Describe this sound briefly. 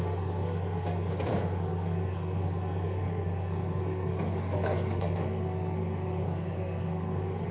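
Hitachi hydraulic excavator's diesel engine running steadily while its bucket works through brush and felled trees.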